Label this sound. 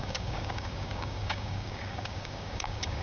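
belt sander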